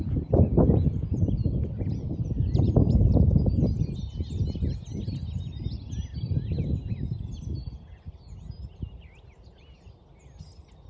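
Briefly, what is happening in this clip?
Several birds singing and chirping, with short calls and trills throughout.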